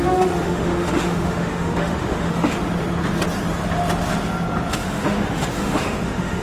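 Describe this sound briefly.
English Electric Class 50 diesel locomotive passing with its train.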